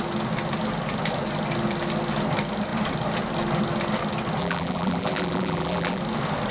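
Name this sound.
machine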